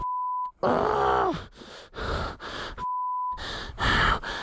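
A hurt dirt-bike rider groaning in pain, then gasping and panting in quick short breaths after landing on his foot peg in a fall. Two short steady censor bleeps cut in, one just after the start and one about three seconds in.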